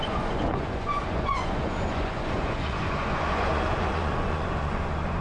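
A bus driving along a road, heard from inside: steady engine and road rumble.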